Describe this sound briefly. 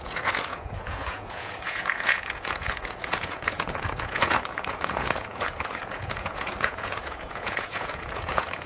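Shiny metallised plastic candy pouch crinkling as it is held and turned over, with many small irregular crackles throughout.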